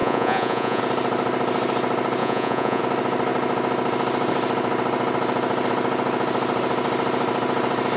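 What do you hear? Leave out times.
Compressed air hissing in short bursts from an air hose.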